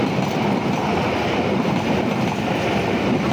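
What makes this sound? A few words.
train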